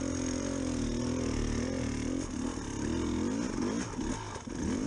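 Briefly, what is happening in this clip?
Dirt bike engine running under load.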